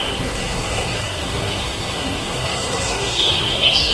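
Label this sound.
bird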